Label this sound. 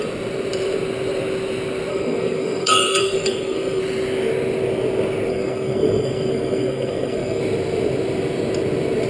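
forge blower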